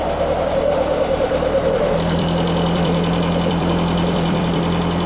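Sailboat's inboard diesel engine running steadily under the cockpit; its hum changes about two seconds in as a new steady tone joins.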